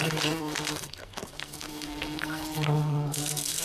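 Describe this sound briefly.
Buzzing of a swarm of houseflies, a steady droning hum that drops out and returns.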